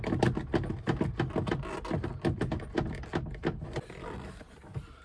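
Quick, irregular clicks, knocks and scrapes of a plastic door panel and trim on a 1998 Chevy truck being worked loose with a screwdriver. The clicks thin out and grow quieter about three and a half seconds in.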